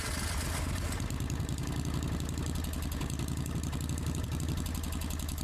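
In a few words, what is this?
golf cart engine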